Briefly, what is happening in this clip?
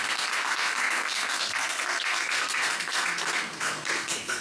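A congregation applauding.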